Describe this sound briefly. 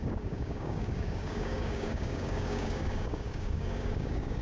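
Adventure motorcycle engine running as the bike climbs a rocky dirt track, with wind noise buffeting the microphone.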